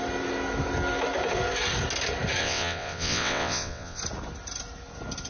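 Putzmeister 38-5 concrete pump truck running with a steady hum that fades about two thirds of the way in, under crunching footsteps on gravel and a few sharp clicks and rattles as the water hose is pulled off its reel.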